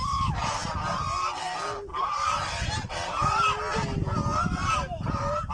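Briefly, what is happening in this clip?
A small flock of white domestic geese honking and calling, several voices overlapping almost continuously.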